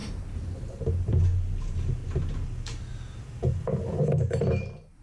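Light metallic clinks and knocks over low handling bumps, from hands working inside the bare sheet-metal case of a Black and Decker toaster oven, among its wiring and controls.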